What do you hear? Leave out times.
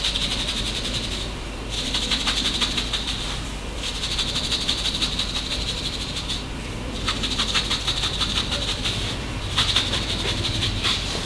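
Fingers scratching and rubbing through hair on the scalp during a head massage.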